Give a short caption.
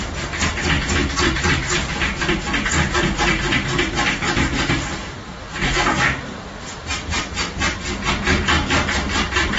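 A cat clawing at a closed door, making rapid scratching strokes in long runs with two short pauses: the cat wants to be let out.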